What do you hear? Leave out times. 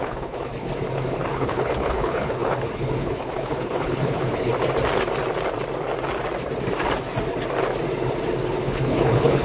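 Farm tractor engine running steadily, heard from the driver's seat.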